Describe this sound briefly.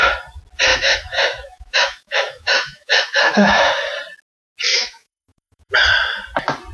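A person's sharp, breathy gasps, repeated in clusters with short pauses between them: hitching, the catching breaths that build up towards a sneeze.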